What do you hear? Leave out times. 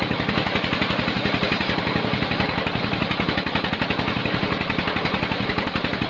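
A sawmill's engine running steadily, with a fast, even rattle that holds the same pace.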